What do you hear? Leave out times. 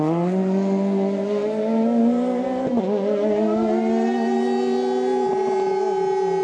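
Rally car engine revving hard, its pitch climbing and dropping repeatedly with gear changes and lifts off the throttle.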